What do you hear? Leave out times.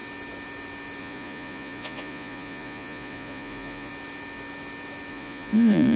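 Steady hum of the Keithley 150B microvolt ammeter's mechanical chopper running.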